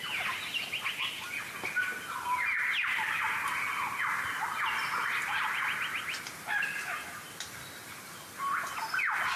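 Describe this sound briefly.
Wild birds calling.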